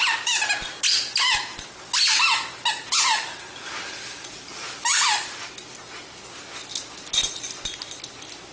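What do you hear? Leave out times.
Squeaker in a plush duck toy squeaking in irregular bursts as a dog chews on it.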